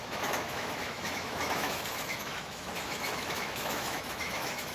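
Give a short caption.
Inside a Volvo 7000 low-floor city bus on the move.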